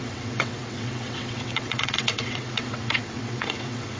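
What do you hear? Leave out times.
Irregular sharp clicks.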